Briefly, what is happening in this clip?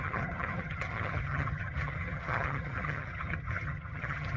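Water rushing and splashing along a surfski's hull as it surfs waves, with wind buffeting the bow-mounted camera's microphone.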